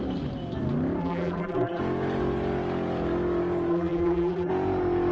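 Off-road buggy engine revving hard as it climbs a loose gravel slope. Its pitch dips and rises again in the first second, then holds high and steady at full throttle, and the sound cuts off suddenly near the end.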